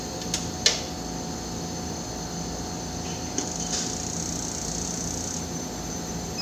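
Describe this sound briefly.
Steady hum and hiss of an atomic absorption spectrophotometer's running equipment during a stability test. Sharp clicks come now and then.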